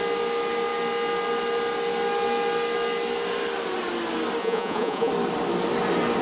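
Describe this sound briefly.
Electric motors of a router copying jig on a metal lathe running steadily while carving a wooden hammer handle, with a whine and a rushing noise.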